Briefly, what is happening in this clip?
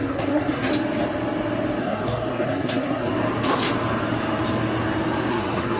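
Old Westinghouse lift machinery running in its motor room: a steady electrical hum and drone with a high whine, broken by a few sharp clicks.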